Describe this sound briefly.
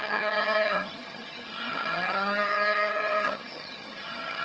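Cattle lowing.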